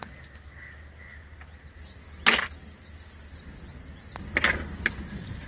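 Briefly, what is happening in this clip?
A few sharp knocks and clicks over a faint low rumble.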